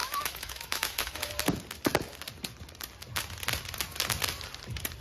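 Fireworks going off all around: a dense, irregular run of bangs and crackles, with two louder bangs about two seconds in.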